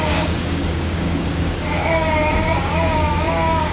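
Cat meowing from inside a closed bathroom vanity cabinet where she is stuck: a short meow at the very start, then a longer, wavering meow about two seconds in.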